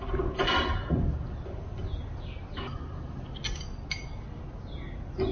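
Small sprayer-boom parts being handled during assembly: clinking and clicking, with a louder clatter about half a second in and two sharp clicks around the middle. Groups of short, quick, falling chirps like a small bird's sound through the rest.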